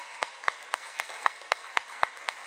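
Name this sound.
applause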